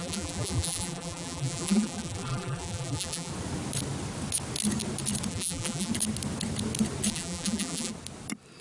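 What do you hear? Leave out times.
Irregular crackling and sharp clicking as a wire tip, fed by an 80 W solar panel, is dabbed against a steel bolt and plate, striking brief sputtering arcs that do not hold.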